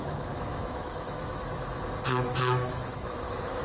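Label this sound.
truck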